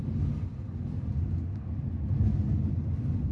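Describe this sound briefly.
Inside a BKM 802E low-floor tram pulling away from a stop: steady rumble of wheels on rails.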